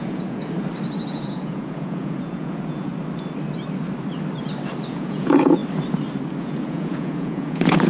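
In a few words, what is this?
fish handling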